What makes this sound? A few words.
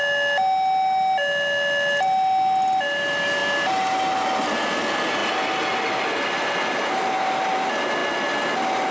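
level crossing alarm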